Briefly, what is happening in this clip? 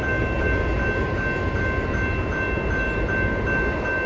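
Railroad grade-crossing warning bell ringing steadily.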